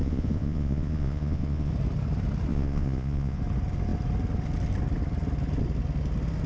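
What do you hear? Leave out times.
KTM EXC 150 two-stroke enduro motorcycle running under way on a dirt track, its engine note rising and falling with the throttle.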